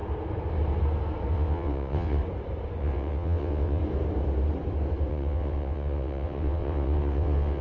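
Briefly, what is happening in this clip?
Interior running sound of a Hankyu 5300 series resistance-controlled electric train pulling out of a station into a tunnel.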